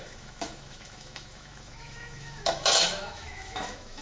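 A spoon tapping and scraping in a pan of curry, then a loud metal clatter about three seconds in as a steel lid is set down over the pan.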